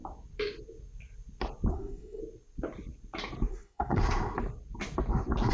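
Chopped ginger pieces are scooped by hand off a paper plate and dropped into a plastic blender cup, making scattered soft taps and rustles. They are sparse at first and come thicker and louder in the last two seconds.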